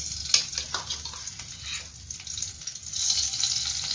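Ghee heating and sizzling in a nonstick kadhai, with a few short clicks of a spoon against the pan as it is stirred. The sizzle gets louder past the middle as the ghee gets hot.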